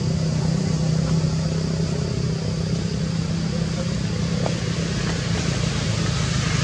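A steady low engine hum, like a motor vehicle running, under a fainter even hiss.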